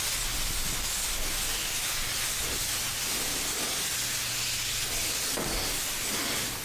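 Microfiber towel wiping back and forth across a damp matte car roof, picked up close by a camera resting on the same panel: repeated cloth swishes over a low rumble, with one dull knock near the end.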